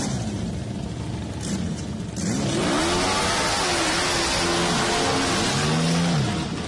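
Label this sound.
lawn mower engine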